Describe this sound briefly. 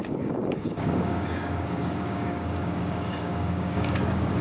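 Boat engine running with a steady drone.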